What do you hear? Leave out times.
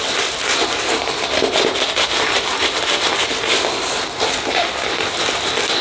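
Badger and boar shaving brush working shaving-cream lather against stubble on the face, a continuous crackly, bristly scratching made of many small clicks.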